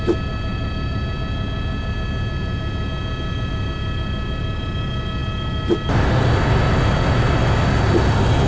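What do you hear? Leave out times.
Steady vehicle noise heard from inside: a low rumble with a high, even whine and a few faint clicks.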